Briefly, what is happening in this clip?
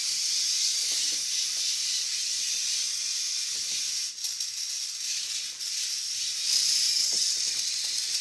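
VEX IQ robot's small electric drive and collector motors whirring with plastic gearing as it drives and picks up a ball.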